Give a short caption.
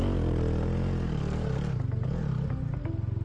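Enduro motorcycle engine revving.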